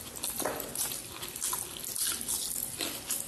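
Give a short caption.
A person chewing a mouthful of rice and curry close to the microphone.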